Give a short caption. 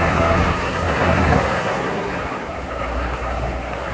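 John Deere 9650STS combine's six-cylinder diesel engine idling steadily.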